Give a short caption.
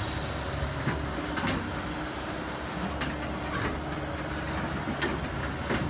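Sumitomo S265 crawler excavator's diesel engine running under load while the machine slews and travels, with its steel tracks clanking and rattling and the hydraulics working.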